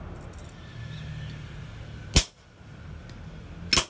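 Two sharp hammer blows on the glowing stainless-steel tube on the steel anvil, about a second and a half apart, over a low steady hum. One blow catches the anvil itself, leaving a nick.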